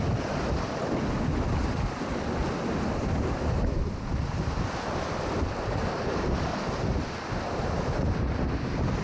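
Whitewater rapids rushing and splashing around a raft, a steady loud rush with wind buffeting the microphone.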